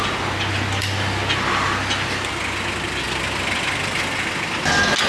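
A low steady hum like a vehicle motor runs in the background. About four and a half seconds in, a red metal gate clanks and rattles sharply for under a second as a hand works it through the bars.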